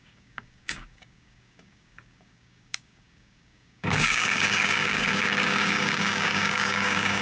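A few clicks at the drill's controls, then about four seconds in the brushed (commutator) motor of a home-built electric drill starts suddenly and runs steadily, its speed held by a Hall-sensor tachometer feedback controller.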